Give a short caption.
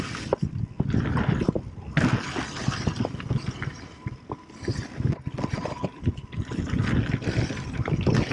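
Mountain bike descending a dirt trail at speed: tyres crunching and scraping over dirt and loose stones, the bike rattling over bumps, and wind rushing on the microphone, in uneven surges with a couple of short lulls.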